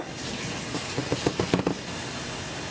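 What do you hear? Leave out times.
Metal serving utensils clink against a ceramic noodle bowl as toppings are added.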